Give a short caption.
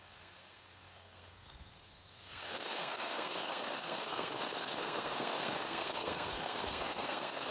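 Homemade potassium nitrate and sugar rocket motor in a static test, clamped in a vise.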